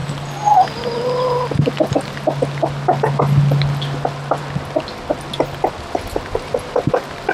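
Hens clucking: a short two-note call about half a second in, then a quick, uneven run of short clucks.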